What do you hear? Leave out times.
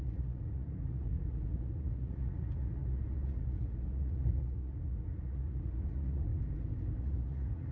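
Steady low rumble of a car's engine and tyres on the road at expressway speed, heard from inside the cabin, with a few brief bumps.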